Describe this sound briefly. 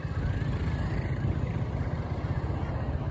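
Small motorcycle engine running steadily with a low, even throb, heard from on the bike itself.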